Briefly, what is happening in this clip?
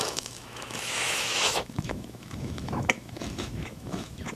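Biting into and chewing a homemade financier.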